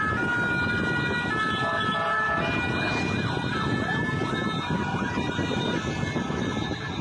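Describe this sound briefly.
Fire engine siren.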